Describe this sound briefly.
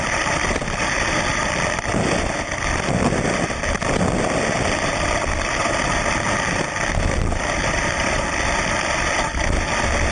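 Skis running fast over snow, heard through a camera mounted on the ski: a loud, steady rumbling hiss broken by frequent knocks as the skis hit bumps.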